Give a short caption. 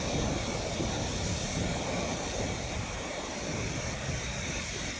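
Surf breaking and washing up the beach, with wind rumbling on the microphone.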